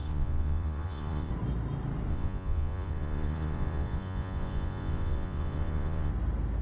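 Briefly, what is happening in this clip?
Riding a Honda automatic scooter slowly through congested city traffic, heard from a helmet-mounted action camera: a steady, loud low rumble of engine and road noise. Other vehicles give several short horn toots.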